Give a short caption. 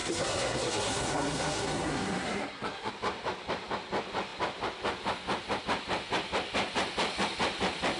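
Steam locomotives at work, in several cut-together clips: loud hiss of steam as Bulleid locomotive 34053 starts its train away.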